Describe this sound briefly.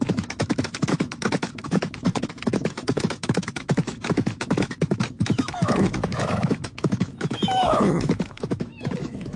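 Horse hooves beating in a rapid, dense clatter.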